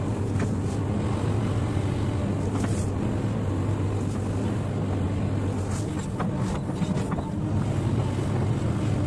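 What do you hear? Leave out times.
XCMG hydraulic excavator's diesel engine running with a steady low drone while the machine swings and lifts its boom. It gets louder.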